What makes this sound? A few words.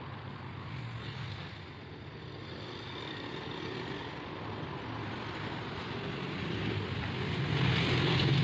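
diesel locomotive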